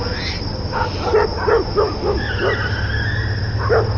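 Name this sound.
cat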